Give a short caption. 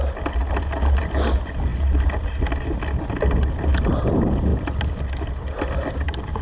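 Wind buffeting the microphone in gusts over the steady rumble of a bicycle rolling along a bumpy grass track, with small clicks and rattles from the bike.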